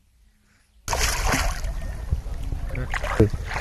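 About a second of near silence, then an abrupt switch to steady outdoor wind rumble on the microphone, with people's voices talking now and then.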